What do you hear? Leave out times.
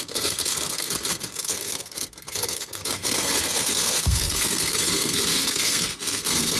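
Thin clear plastic packaging bag crinkling and crackling as hands open it and slide the booklet and cards out.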